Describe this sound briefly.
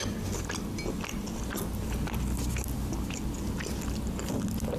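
Close-miked chewing of a soft canteen-style pizza bun, with many small wet mouth clicks scattered throughout.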